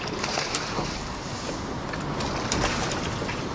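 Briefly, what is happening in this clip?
Steady wind noise on the microphone over water lapping at a boat's hull.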